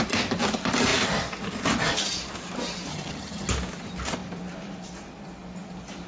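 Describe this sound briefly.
Cat pawing and biting at cardboard box flaps, making the cardboard rustle and knock.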